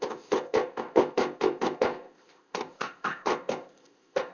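Rapid sharp taps, about five a second, in three runs with short pauses. They come from knocking the small wedge clips onto the seam of a Mercedes W123 heater box housing.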